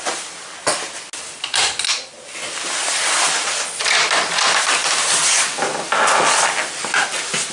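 An interior door being opened by its knob, with scattered knocks, clicks and rustling as someone handles it and moves through the doorway.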